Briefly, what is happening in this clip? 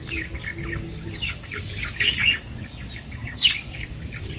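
Wild birds chirping in a garden.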